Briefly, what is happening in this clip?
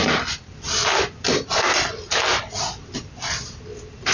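Hands rubbing dry seasoning into a raw salmon fillet on a cutting board.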